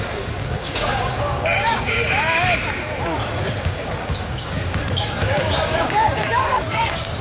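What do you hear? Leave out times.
Indoor basketball game sounds: a ball bouncing on a hardwood court, sneakers squeaking and voices of players and spectators echoing in a large gym.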